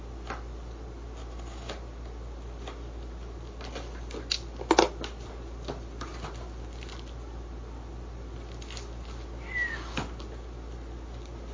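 A cardboard shipping box being pulled open by hand: scattered crinkles and cracks of cardboard, a loud cluster of tearing and crackling about four to five seconds in, and a brief squeak about nine seconds in.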